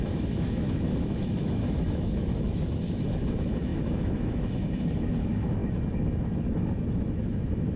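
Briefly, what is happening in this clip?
Express train running, heard from an open coach door: a steady rumble of wheels on rail with the rush of wind.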